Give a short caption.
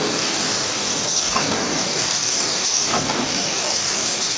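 Automatic wire comb binding line with an inline single-knife spine trimmer running.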